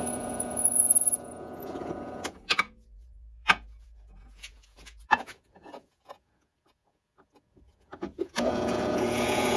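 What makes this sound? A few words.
drill press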